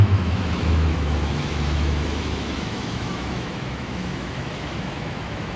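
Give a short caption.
Street traffic on a wet, slushy road: a steady hiss of tyres through slush as vehicles, an MBTA trolley bus among them, pass.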